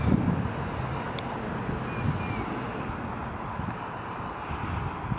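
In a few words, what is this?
outdoor ambience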